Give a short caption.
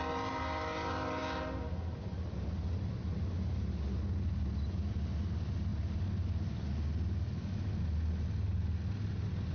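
BNSF freight locomotive's multi-chime air horn sounding the grade-crossing signal: two long blasts, a short one.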